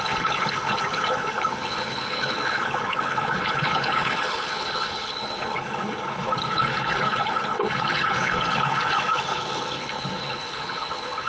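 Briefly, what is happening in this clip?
Underwater scuba breathing.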